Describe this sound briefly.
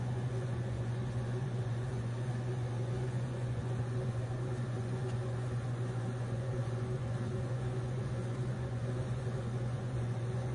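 A steady low machine hum with an even level.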